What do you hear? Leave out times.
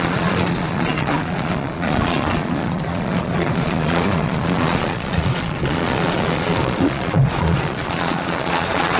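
Black plastic garbage bag rustling and crinkling as it is carried and handled, with many small crackles and knocks.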